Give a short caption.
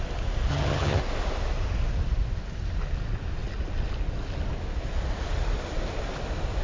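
Small waves breaking and washing up a sandy shore, with wind buffeting the microphone.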